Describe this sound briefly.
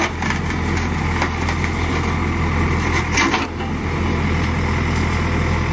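Diesel engine of a JCB 3DX backhoe loader running steadily with a deep hum while the machine moves into position, with a few sharp knocks and clanks.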